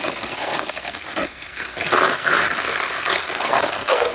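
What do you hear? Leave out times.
Water sprinkled in a shower of drops onto garden plants and soil, splashing. It comes in two spells.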